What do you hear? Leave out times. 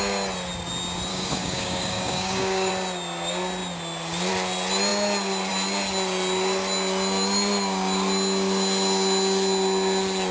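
Electric motor and propeller of a 3DHS 40-inch Edge 540 RC aerobatic plane.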